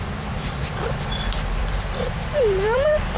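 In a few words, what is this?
human voice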